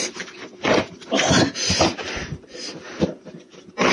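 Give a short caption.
Close-up eating sounds of a person eating cooked goat head by hand: wet chewing, lip smacking and sucking as meat is worked off the bone, in irregular bursts with breaths between.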